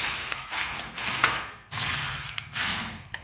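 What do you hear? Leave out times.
Loud scraping and grinding, broken by many short gaps.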